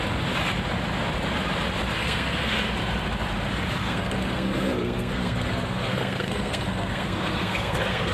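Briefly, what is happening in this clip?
Engine and road noise heard from inside a moving truck's cab, steady throughout, with the engine note shifting briefly a couple of times.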